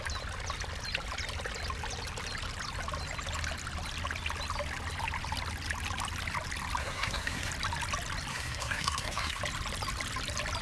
old river bed, drava, melje, maribor - stream spring poema
spring waters, brush and stones, flock of fish ... as if they contemplate how to get from the backwaters to the old riverbed